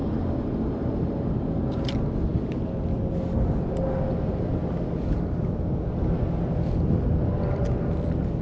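Fishing boat's engine running steadily with wind and water noise, and a few light clicks here and there.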